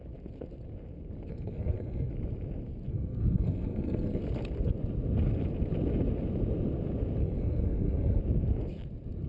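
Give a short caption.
Wind buffeting a helmet-mounted camera and mountain bike tyres rumbling over a dirt trail at speed.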